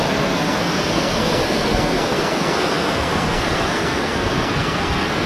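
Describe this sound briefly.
Steady, unbroken rush of ocean surf, mixed with wind.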